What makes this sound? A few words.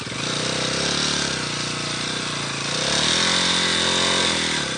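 motorcycle engine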